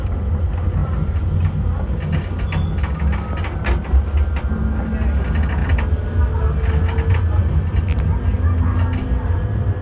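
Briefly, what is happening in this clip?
Street tram running, heard from inside the car: a steady low rumble of wheels and motors with occasional clicks and rattles, and passengers' voices faintly in the background.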